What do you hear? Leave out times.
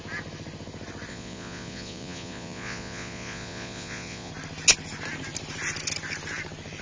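Ducks quacking repeatedly over a steady low hum.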